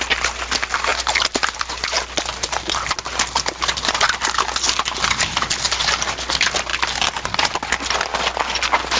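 Horse hooves clopping on gravelly ground, a quick, uneven run of hoof strikes as the horse moves along at a brisk pace.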